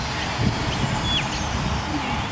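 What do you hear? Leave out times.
Small birds chirping in short, high calls over a low rumble of wind on the microphone.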